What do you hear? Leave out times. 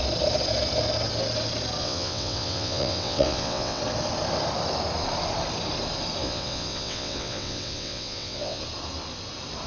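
Handheld gas torch hissing steadily as its flame burns the soft bark on a wooden vessel.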